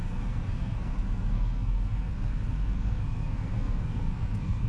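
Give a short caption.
Steady low rumble of a car on the move: engine and road noise without pause.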